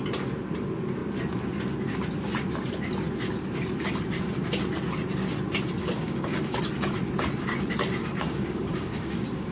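Pembroke Welsh corgi lapping water from a ceramic bowl: quick, irregular wet clicks of the tongue, about three or four a second, over a steady low room hum.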